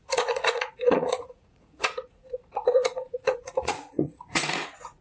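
Hands handling a small plastic mini sewing machine and its thread: a string of small clicks, taps and rustles as the bobbin cover is worked and closed, with a longer, louder scrape near the end.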